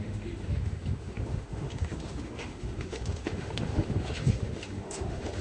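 Wind buffeting a phone microphone as a low, irregular rumble, with indistinct voices in the background.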